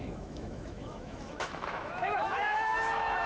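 A starting gun fires once, a single sharp crack that starts the race. About half a second later comes a sustained shout from the spectators' voices, lasting a couple of seconds.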